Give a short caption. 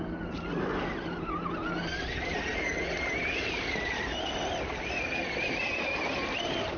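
An FTX Outback Fury 2.0 RC crawler's electric motor and gears whining, the pitch rising and falling as the throttle is worked, easing off briefly several times.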